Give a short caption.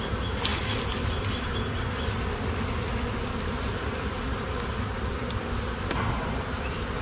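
Honeybees buzzing in a steady drone around an opened hive.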